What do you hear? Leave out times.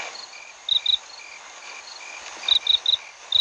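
Night chorus of chirping crickets, a fast even rhythm running throughout.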